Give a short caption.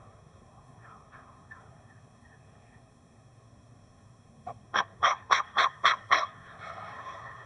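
Wild turkeys calling.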